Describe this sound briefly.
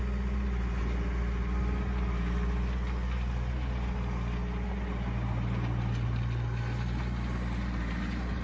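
Case 1840 skid steer loader's Cummins diesel engine idling steadily.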